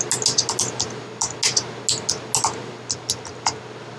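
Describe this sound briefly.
Typing on a computer keyboard.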